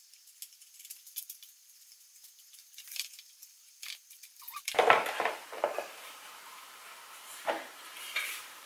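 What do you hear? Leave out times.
Light metallic clicking and scraping of a screwdriver on the old mirror's metal fixings.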